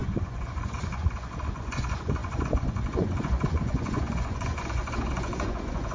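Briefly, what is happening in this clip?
Hector Rail DE2700 diesel-electric locomotive running light as it approaches, its diesel engine giving a steady low rumble with occasional thumps.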